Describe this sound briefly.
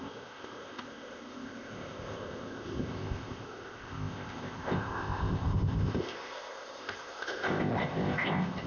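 Volvo EC140EL tracked excavator running as its boom, arm and bucket are worked.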